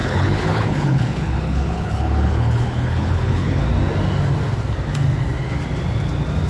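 A motor vehicle's engine running as a low rumble, with a faint whine rising slowly in pitch.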